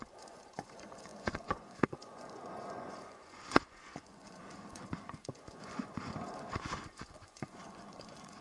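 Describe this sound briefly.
Scuba diver's regulator breathing heard underwater through the camera housing.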